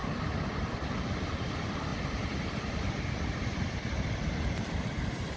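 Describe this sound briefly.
Steady outdoor beach noise: wind rumbling on the phone's microphone over the wash of the sea, with no distinct events.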